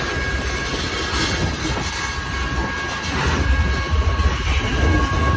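Tank cars of a Union Pacific freight train rolling past at a grade crossing: a steady low rumble of steel wheels on rail, easing a little in the middle and building again near the end, with thin steady high tones over it.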